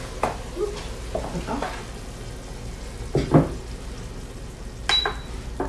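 A wooden spoon knocking and scraping in an enamelled cast-iron pot of browned ground beef, which is sizzling faintly. A short high beep comes about five seconds in, from the induction cooktop's controls.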